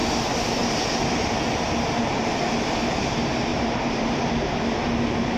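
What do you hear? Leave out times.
N700A Shinkansen train rolling slowly into a station platform as it pulls in to stop: a steady rush of running and wheel noise with a steady low hum underneath.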